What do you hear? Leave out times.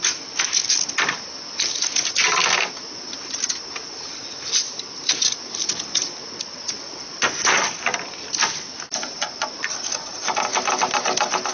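Bamboo pole being split apart by hand, with sharp cracks and snaps at irregular intervals.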